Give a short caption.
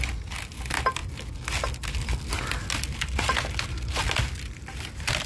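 Clear plastic wrap crinkling and tearing as it is cut and pulled off a cardboard box, in irregular crackles and rustles.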